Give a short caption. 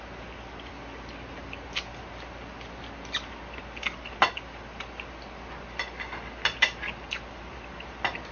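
Eating sounds of a person eating by hand: chewing and lip smacks heard as short scattered clicks.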